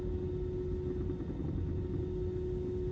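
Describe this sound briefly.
Airliner cabin noise during taxi: a steady low rumble from the jet engines and the rolling aircraft.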